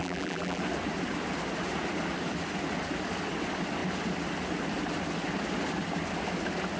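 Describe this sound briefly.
Creek water pouring over rocks in a small cascade, a steady rushing splash.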